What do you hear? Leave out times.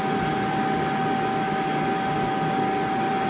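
Monarch 10EE toolroom lathe running under power while facing an aluminium part: a steady machine whine with one strong tone over the spindle and drive noise.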